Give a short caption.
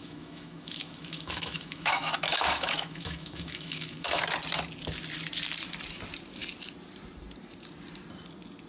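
Handling noises in a small room.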